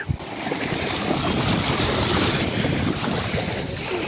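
Steady wind buffeting the microphone over small waves lapping at a sandy shore.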